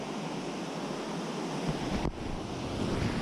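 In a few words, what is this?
waterfall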